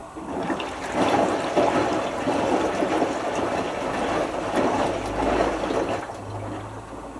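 Hotpoint HF8B593 washing machine drum making one slow turn, wet laundry and water sloshing for about six seconds before it dies away, during the cool-down stage of a 90 °C cotton wash. A low hum comes in near the end.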